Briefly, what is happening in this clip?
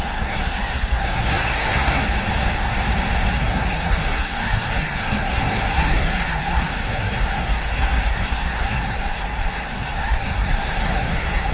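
Wind rushing over the microphone of an action camera on a moving vehicle, with a steady engine tone and road noise.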